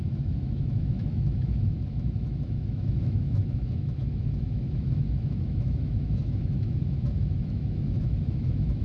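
Steady low rumble of a Boeing 777-300ER's GE90-115B engines and rushing air, heard inside the passenger cabin during the climb after takeoff.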